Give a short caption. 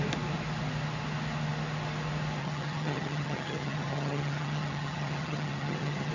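A steady low hum.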